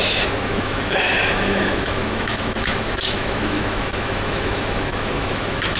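Scattered light clicks and taps of plastic LEGO parts being handled, as a minifigure is fitted into a LEGO dragster's cockpit.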